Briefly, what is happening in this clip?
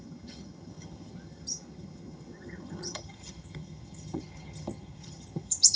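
Pneumatic brad nailer firing nails into wooden panels: several sharp shots.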